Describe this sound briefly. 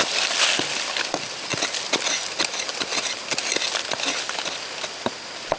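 Digging in dry, crumbly soil by hand.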